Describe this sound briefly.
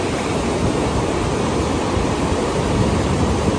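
Pacific Ocean surf washing up a flat sandy beach: small waves breaking and running up the shore in a steady rushing wash that swells and eases.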